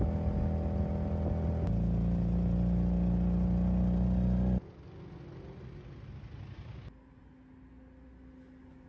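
Tuk-tuk engine running steadily under way, heard from the passenger seat. About four and a half seconds in it cuts off abruptly to much quieter street traffic noise.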